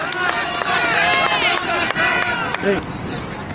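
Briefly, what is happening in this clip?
Spectators' voices talking and calling out outdoors.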